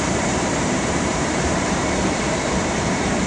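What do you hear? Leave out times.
Steady rumble and hum of a train standing at a station platform, with a faint steady whine over it and no change throughout.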